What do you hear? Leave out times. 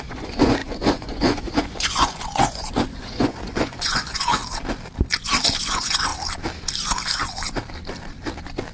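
Hard ice cubes being bitten and chewed, close-miked.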